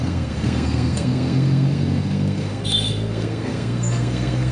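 A steady low engine hum, like vehicle traffic running nearby, with a brief high-pitched beep about three seconds in.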